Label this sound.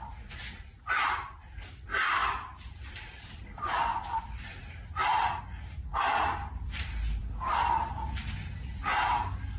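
breathing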